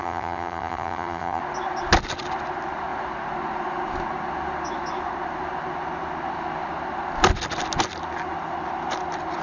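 Steady urban outdoor background noise, broken by sharp knocks close to the microphone on the bird feeder: one about two seconds in, a quick cluster around seven and a half to eight seconds in, and one more near the end.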